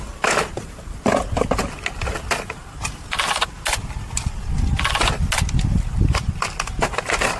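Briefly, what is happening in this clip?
Hands handling a cardboard box and a plastic remote-control stunt car and its controller: scattered clicks, taps and rustles as the box is opened and the toy taken out.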